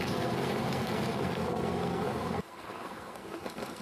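Motor vehicle engine running steadily and slowly fading, cut off abruptly about two and a half seconds in, leaving near silence.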